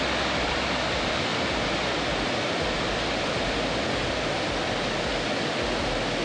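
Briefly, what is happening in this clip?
Vazhachal Falls: a wide cascade of white water tumbling over stepped rock slabs, a steady rushing noise.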